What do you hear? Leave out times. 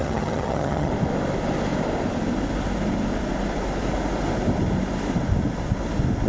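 Large heavy-lift helicopter's rotors and turbines running as it hovers low and moves off through blown snow, a steady rush of noise, with wind buffeting the microphone.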